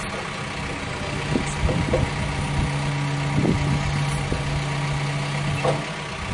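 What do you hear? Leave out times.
CAT 420F backhoe loader's diesel engine running while the loader arms and backhoe boom are worked, the engine and hydraulics getting louder in uneven surges under load.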